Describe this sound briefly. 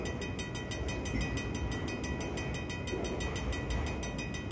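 Vintage mechanical railroad-crossing bell ringing fast and steadily over the low rumble of freight cars rolling slowly through the crossing.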